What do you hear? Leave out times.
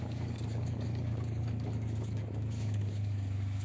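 Polaris ATV engine running under way on a rough dirt track, rising and falling in pitch as the throttle is worked.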